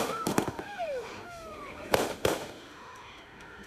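Fireworks going off: sharp bangs in a cluster near the start and a pair about two seconds in, between them several whistles that slide down in pitch.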